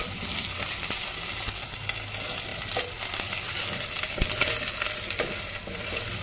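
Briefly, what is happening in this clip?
Sliced onions and ginger–green chilli paste sizzling in oil in a terracotta pot, stirred with a wooden spatula that scrapes and taps against the clay.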